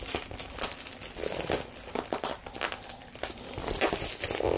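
Plastic packaging film crinkling and rustling as it is handled, in many irregular sharp crackles.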